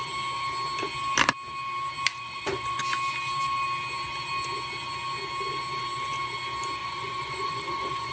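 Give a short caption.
A small electric motor running steadily with a high, even whine over a low hum. A few sharp light clicks and taps come from the soldering iron and solder wick working over the circuit board.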